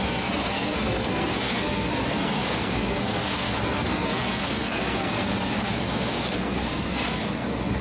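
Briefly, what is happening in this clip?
Carpet-cleaning extraction machine running: a steady rushing hiss of suction and spray over a low motor hum, swelling briefly a few times.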